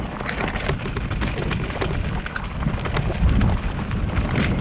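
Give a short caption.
Mountain bike riding fast down a loose rocky trail: knobby tyres crunching over stones, with the bike clattering over the bumps in dense, irregular clicks. A steady low rumble of wind on the microphone runs underneath.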